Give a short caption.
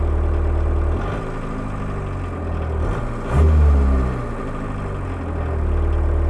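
Volkswagen Mk1 Rabbit's 1.6-litre turbodiesel idling, heard from inside the cabin, at an idle speed just raised on the injection pump's idle screw to stop the dashboard rattling at low idle. A deep drone swells and eases.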